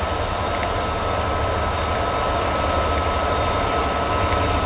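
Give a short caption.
Several diesel freight locomotives running in multiple, with their heavy train behind them, approach steadily. There is a low engine rumble with a steady high whine over it, and the sound grows louder as they come closer.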